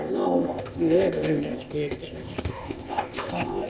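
Domestic pigeons cooing: short, low calls that come again and again.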